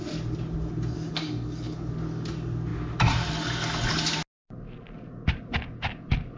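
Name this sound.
mortar and pestle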